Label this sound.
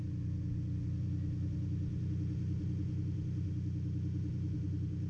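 car engine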